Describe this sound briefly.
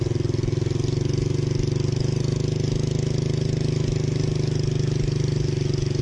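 Small motorcycle engine running steadily at low road speed close by, an even low drone that does not change.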